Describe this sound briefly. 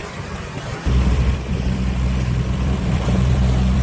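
A boat engine running steadily at low revs.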